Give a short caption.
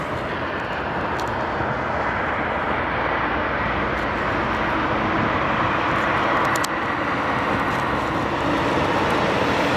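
Interstate traffic: tyre noise and diesel engines of passing tractor-trailers and cars.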